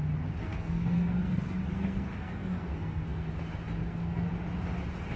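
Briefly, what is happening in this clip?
Freight train cars, covered hoppers, rolling past: a steady rumble and rattle of wheels on rail.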